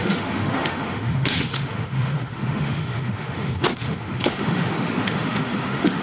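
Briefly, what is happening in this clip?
Strong wind through the trees and buffeting the microphone, with footsteps and knocks on dry leaf litter as camping gear is carried and set down.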